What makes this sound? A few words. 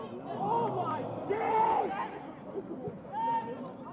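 crowd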